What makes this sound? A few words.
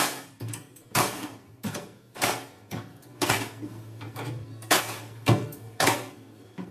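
metal clamps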